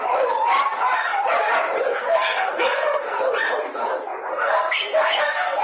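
Many dogs barking and yelping at once, a loud, unbroken chorus of overlapping calls.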